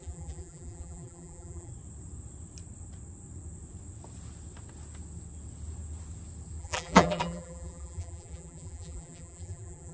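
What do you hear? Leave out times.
Steady high-pitched drone of insects chirring in the summer heat.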